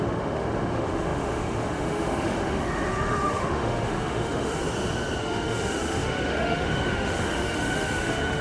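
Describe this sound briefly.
Running sound inside a JR East E233-1000 series electric train as it pulls away and gathers speed.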